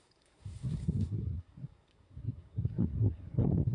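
Wind buffeting the microphone in loud, irregular low gusts, strongest toward the end, with a faint crinkle of a plastic bag in the first second.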